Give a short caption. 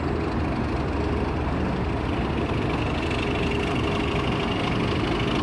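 Diesel train running on the line, slowly growing louder.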